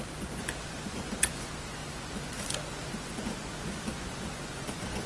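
A few faint clicks and ticks from a ceramic craft knife cutting through low-tack frisket masking film on a pastel board, the sharpest a little past a second in, over a faint steady hum.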